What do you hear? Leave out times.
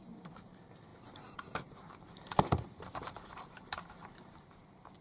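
Small clicks and rustles of hands handling a plastic toy excavator arm and threading a nylon cable tie.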